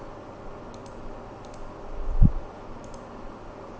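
Computer mouse clicking three times, each click a quick pair of ticks, with a single low thump about halfway through over a faint steady hum.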